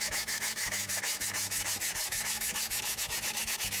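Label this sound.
emery cloth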